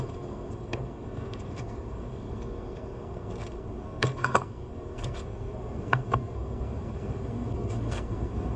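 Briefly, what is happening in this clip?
Eggs being handled and set one by one into a plastic egg holder and lifted from a paper pulp egg tray: irregular light taps and scrapes of eggshell on plastic and cardboard, over a steady background hum.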